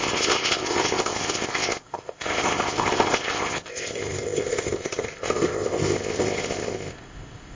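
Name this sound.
power tool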